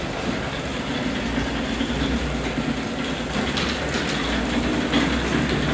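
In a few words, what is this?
tractor engine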